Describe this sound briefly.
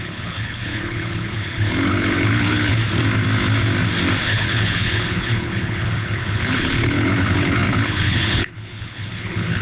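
Race quad engine running hard around a sand motocross track, its pitch rising and falling with throttle and gear changes.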